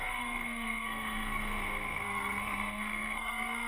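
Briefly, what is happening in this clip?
Motorcycle engine running at speed, heard from a camera on the bike's tail.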